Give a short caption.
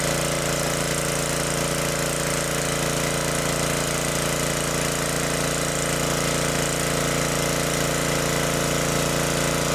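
Engine-driven water pump running steadily at a constant speed.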